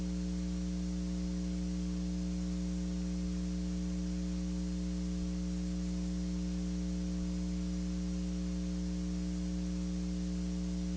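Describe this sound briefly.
Steady electrical mains hum with its overtones and faint hiss, unchanging throughout. No other sound.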